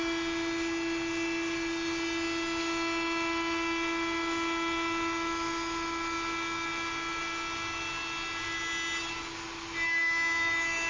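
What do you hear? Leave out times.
Circulation pump of a Laddomat 21 wood-stove loading unit running.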